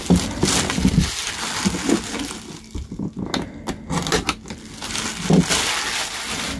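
Plastic shrink wrap being pulled off a cardboard box and crumpled by hand: a crinkling rustle, then a few sharp crackles in the second half as the wrap is balled up.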